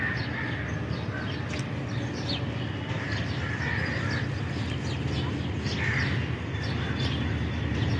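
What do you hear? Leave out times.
Birds calling over and over, short harsh calls, above a steady low rumble from a diesel train approaching in the distance.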